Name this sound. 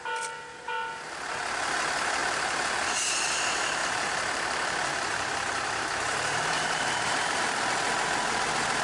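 diesel railcar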